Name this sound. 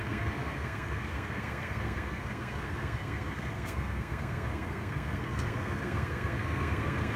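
car engine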